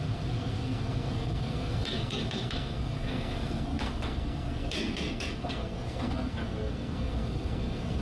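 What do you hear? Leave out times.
Metal ladle and ceramic bowl clinking and knocking in two short clusters of sharp taps as jajang sauce is ladled onto noodles and the bowl is set on a stainless-steel counter, over a steady low kitchen rumble.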